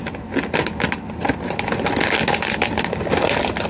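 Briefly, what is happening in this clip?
Crinkling of a Hometown Bagel chips snack bag being handled and folded.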